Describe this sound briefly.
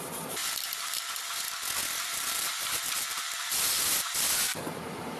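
A handheld brush scrubbing a foam-covered car wheel cover.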